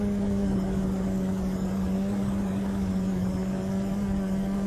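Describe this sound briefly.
DJI quadcopter's electric motors and propellers buzzing in flight, heard close up from the onboard camera: a steady hum whose pitch drifts slightly as the craft manoeuvres, over a constant airy hiss.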